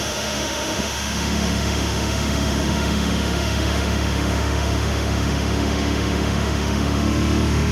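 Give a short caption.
Outboard motor of a small folding boat running steadily under way.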